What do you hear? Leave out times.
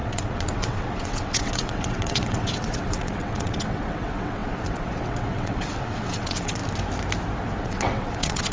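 Plastic candy wrappers crinkling and crackling as small individually wrapped fruit jelly sweets are handled, with many quick sharp crackles coming in flurries over a steady low background noise.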